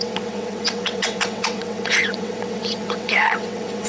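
Budgerigar chattering softly to herself: a quick run of clicks about a second in, then short squeaky warbling chirps, the longest near the end, over a steady low hum.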